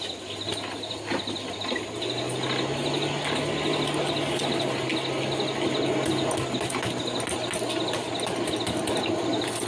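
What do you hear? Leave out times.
Sharp clinks and knocks of metal bars and charcoal being moved about a charcoal forge.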